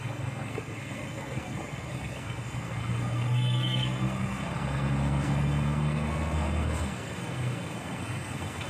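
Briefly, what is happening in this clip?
Low rumble of a motor vehicle engine running nearby, its pitch rising and falling.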